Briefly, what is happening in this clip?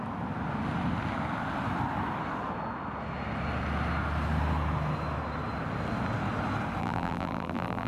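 Airbus A330-200 jet engines on final approach and into the landing flare: a steady jet roar with high whining tones that drift slightly in pitch.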